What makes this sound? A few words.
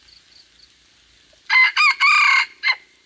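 rooster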